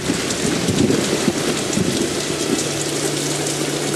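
Water falling in many drops into the tiered basins of a fountain, a steady even patter and splash on the water's surface.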